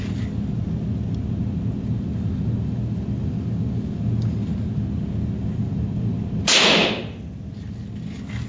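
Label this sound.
rifle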